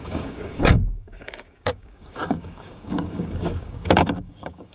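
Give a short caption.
Plastic clicks, knocks and scraping at irregular intervals as the electric window switch is prised out of the door armrest trim. Several sharp snaps stand out.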